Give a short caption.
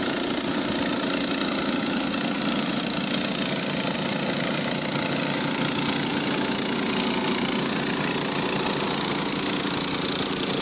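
Several small petrol-engine water pumps, 3-inch and 4-inch trash-pump type, running together at a steady speed while pumping water out of a flooded boat hold.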